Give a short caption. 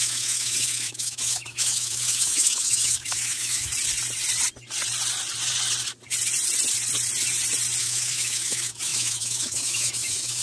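400-grit sandpaper rubbed by hand along a bare metal string-trimmer shaft: a continuous scratchy hiss, broken by several brief pauses, over a steady low hum.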